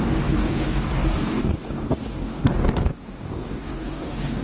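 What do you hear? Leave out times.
Jet ski engine running under way, with wind buffeting the microphone and water rushing past the hull.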